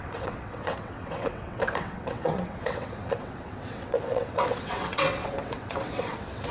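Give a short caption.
Irregular clicks and knocks of a screwdriver and hands working on the screws and cover over a GY6 go-kart engine, metal tool tapping on hard plastic and the frame.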